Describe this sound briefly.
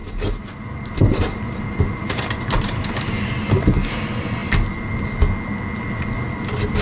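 Kitchen work: scattered sharp knocks and thuds, about a dozen loud ones and many softer ones, over a faint steady whine.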